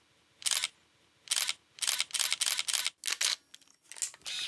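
DSLR camera shutter firing: single shots about a second apart, then a quick run of about five frames in under a second, a few more shots, and a short steady whir near the end.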